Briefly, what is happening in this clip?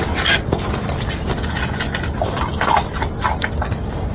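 Dogs eating: irregular crunching and chewing.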